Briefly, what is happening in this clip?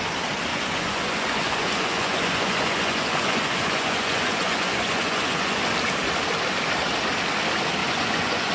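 Flowing water rushing steadily: an even, unbroken hiss.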